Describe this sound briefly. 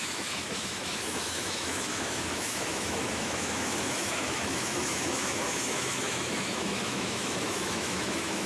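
Freight train of covered hopper cars rolling past close by: a steady, loud noise of steel wheels running on the rails.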